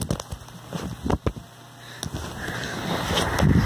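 A smartphone, recording through its own microphone, clattering on the floor after being dropped: a few sharp knocks as it bounces, the loudest about a second in. Low handling noise follows near the end as it is picked up.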